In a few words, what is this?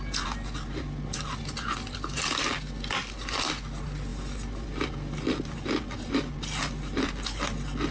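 ice eating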